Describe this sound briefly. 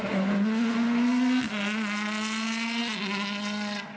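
World Rally Car engines (turbocharged 1.6-litre four-cylinders) revving hard under acceleration, the pitch climbing and dropping sharply with each gear change.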